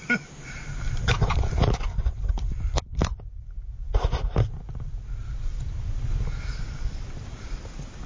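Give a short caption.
Footsteps on a dirt track.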